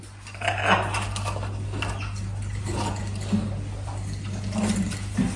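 A raccoon moving about on a stone windowsill: a couple of soft thumps at the start, then scattered light clicks, taps and rustling as it paws at the blanket and toys, over a steady low hum.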